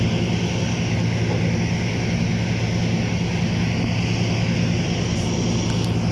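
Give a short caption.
Sumitomo SH210 hydraulic excavator's diesel engine running steadily with the boom raised, holding up a steel canopy frame.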